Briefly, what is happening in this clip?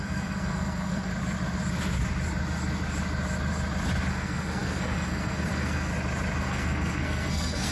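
JCB 4CX backhoe loader's diesel engine running steadily at low revs, an even low hum.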